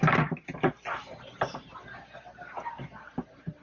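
Plastic knocks and clicks from a Hefty Touch Lid trash can as its lid is pressed down and the can is handled, with the loudest clunk just after the start and smaller taps after it.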